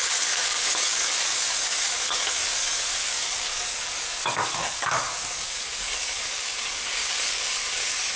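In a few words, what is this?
frying food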